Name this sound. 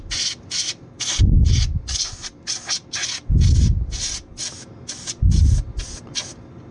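canned air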